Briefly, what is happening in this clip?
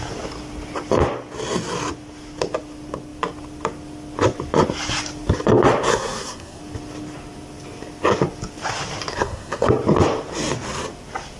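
Embroidery needle pushed through cloth stretched taut in a hoop and the thread drawn through after it, as back stitches are worked.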